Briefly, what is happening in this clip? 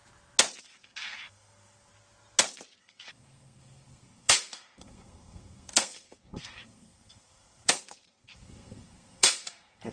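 Ruger 77/17 rifle firing .17 HMR rounds.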